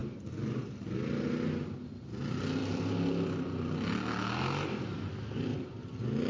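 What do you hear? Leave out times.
Monster truck engine revving hard and dropping back again and again as the truck is driven around the dirt track.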